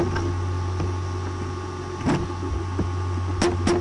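A loud, steady low hum, broken by a few sharp clicks or knocks: one just after the start, one a little over two seconds in, and two close together near the end.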